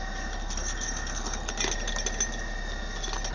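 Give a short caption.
Heavy truck engines idling, a steady mechanical hum.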